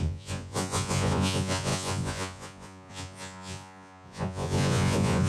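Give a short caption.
Crow bathing in a shallow plastic tray of water.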